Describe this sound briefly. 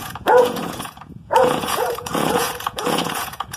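A dog barking repeatedly in short, sharp barks.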